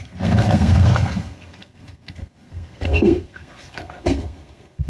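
Handling noises: a scraping rustle, then a sharp knock about three seconds in, followed by a few lighter clicks and a low thump near the end.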